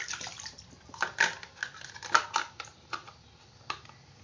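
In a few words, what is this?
water pump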